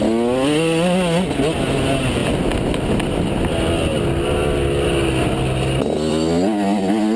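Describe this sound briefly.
Yamaha YZ125's 125 cc two-stroke single-cylinder engine under hard riding, revving up and dropping back many times in quick succession as the throttle is worked through corners and gear changes.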